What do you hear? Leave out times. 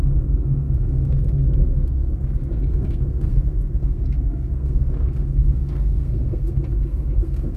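Steady low rumble of a car driving slowly over a paving-stone street, heard from inside the cabin: engine and tyre noise.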